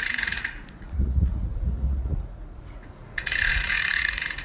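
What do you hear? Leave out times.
Small metallic clicks of a bicycle chain being threaded through the rear derailleur.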